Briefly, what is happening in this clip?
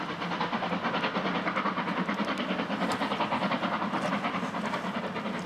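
Steam locomotive 34059, a three-cylinder Bulleid Battle of Britain class pacific, working a train away with a fast, steady exhaust beat.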